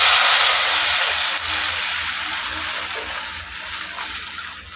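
Thin wheat-flour batter poured into hot ghee in a nonstick pan, hissing and sizzling loudly at first, then dying down steadily over a few seconds.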